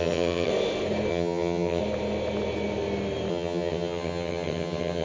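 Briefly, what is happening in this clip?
Off-road vehicle's engine running while driving a gravel road.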